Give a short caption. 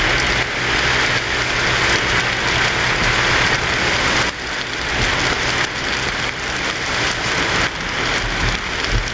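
Wildfire burning through conifer forest: a dense, continuous crackling and popping of burning brush and trees. A steady low hum runs underneath.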